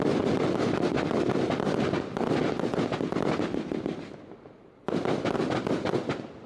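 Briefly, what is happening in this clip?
A 30 mm fireworks cake firing, 180 shots in all.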